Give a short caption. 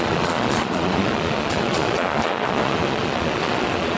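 Kitchen knife shredding cabbage on a chopping board.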